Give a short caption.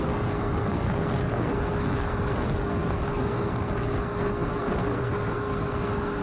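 A 150 hp motorboat engine running steadily at cruising speed, with water rushing along the hull and wind buffeting the microphone.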